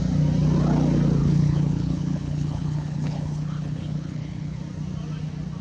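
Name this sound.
motor vehicle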